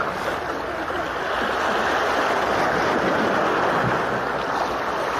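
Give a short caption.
Small sea waves washing against a rocky breakwater.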